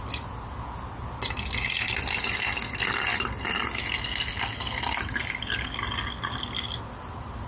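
Clear liquid poured from a plastic cup through a plastic funnel into a narrow bottle, making a faint trickle and drip. It starts about one and a half seconds in and stops about six and a half seconds in, after a few light clicks at the start.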